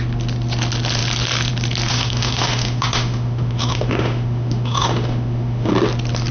University of Colorado Boulder, Regent Drive, Boulder, CO, USA - Newton Court